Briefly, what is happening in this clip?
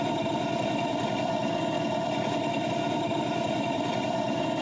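A 7½-inch gauge ride-on miniature train under way, its engine running with a steady drone that holds the same pitch and loudness throughout.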